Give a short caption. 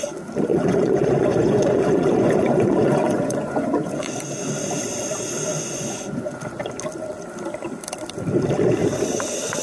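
Scuba diver breathing through a regulator underwater. A faint hiss on each inhale alternates with louder rumbling bursts of exhaled bubbles, over several breaths.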